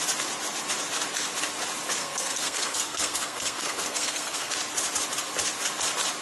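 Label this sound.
dabbing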